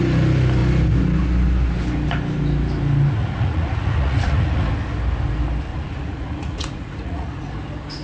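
A knife clicks now and then against a cutting board as sweet potato is diced into cubes. Under it runs a low hum, louder at first, that fades away about two-thirds of the way through.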